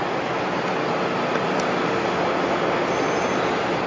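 Steady, even hiss of parking-garage background noise heard through the car's open window, with a brief faint high beep about three seconds in.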